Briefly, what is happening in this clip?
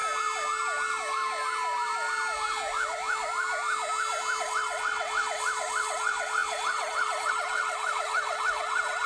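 Several sirens sounding together at a fire station.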